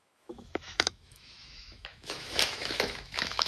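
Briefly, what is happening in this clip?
White plastic mailing bag crinkling and rustling as hands handle it.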